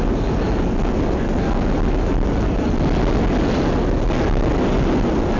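Vintage R1/9 subway car running at speed, heard from on board: a loud, steady rumble of the wheels on the rails and the running gear.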